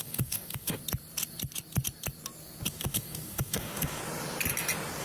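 Flint spark striker squeezed over and over to light a propane hand torch: a quick series of sharp clicks, about three or four a second, with a few more near the end.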